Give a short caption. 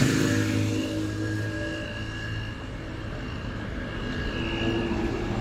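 A road vehicle passing close by.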